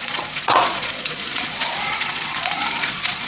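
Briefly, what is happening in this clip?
Metal spatula scraping and clanking against an aluminium wok of frying rice.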